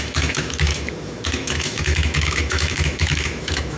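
Typing on a computer keyboard: quick, irregular runs of faint key clicks with soft thuds as the keys bottom out.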